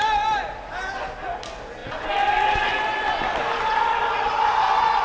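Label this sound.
basketball game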